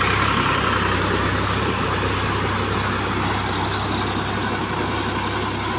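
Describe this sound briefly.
Sonalika tractor's diesel engine running steadily while it works through a flooded paddy field on iron cage wheels.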